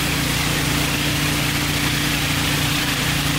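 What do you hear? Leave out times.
Steady low hum with an even hiss over it, unchanging throughout; no bird call or drumming stands out.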